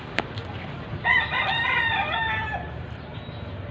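A rooster crows once, starting about a second in: one call of about a second and a half that falls away at its end. A single sharp click comes just before it.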